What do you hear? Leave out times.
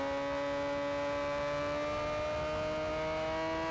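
2003–05 Yamaha YZF-R6's 600 cc inline-four engine accelerating hard from a standstill, its pitch climbing steeply through the gears.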